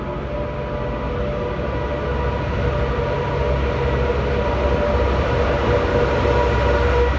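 Pesa diesel multiple unit arriving at the platform, growing steadily louder as it approaches. Its running rumble carries a steady whine in several tones.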